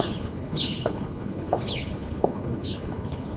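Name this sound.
birds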